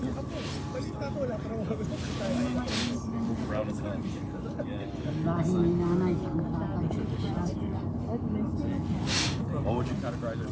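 Low murmur of voices from a small outdoor gathering over a steady low rumble, with a few sharp clicks. Near the end a train horn starts sounding: a steady chord of several tones that goes on past the end.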